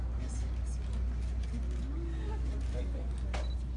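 Indistinct voices of people talking quietly, over a steady low hum that runs throughout; a couple of faint clicks near the end.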